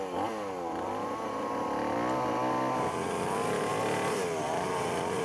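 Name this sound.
chainsaw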